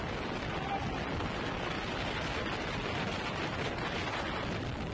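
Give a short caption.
Tornado winds blasting across the phone's microphone: a loud, unbroken rush of wind noise.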